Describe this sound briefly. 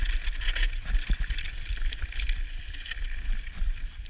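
Mountain bike descending fast over a rocky dirt track. Wind rumbles steadily on the microphone, and the bike rattles and knocks sharply over stones.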